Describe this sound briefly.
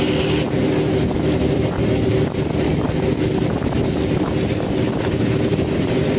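Fishing boat's engine running steadily, with a dense, continuous clatter of plastic eel tube traps knocking together as the crew handle the strings of traps on deck.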